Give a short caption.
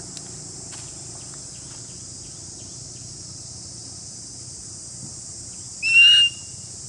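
Steady high-pitched drone of insects in the surrounding vegetation.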